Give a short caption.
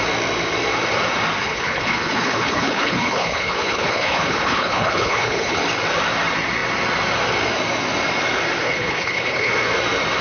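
Dyson Ball Animal upright vacuum cleaner running on carpet: a steady motor whine over the rush of suction as it is pushed across the pile.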